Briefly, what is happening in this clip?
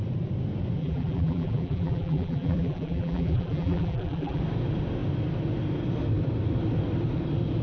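Car wash blower dryers running, a loud steady rumble heard from inside the car.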